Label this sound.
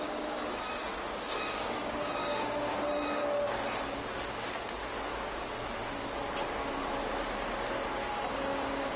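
wash brush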